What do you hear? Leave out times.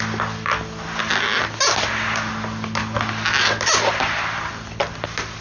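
Flat microfibre mop pushed back and forth over a laminate floor: soft swishing strokes with sharp squeaks and clicks now and then.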